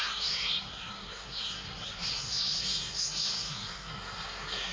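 A puppy gives a short high yap at the start, followed by scattered high squeaky chirps and yips, over a low steady hum.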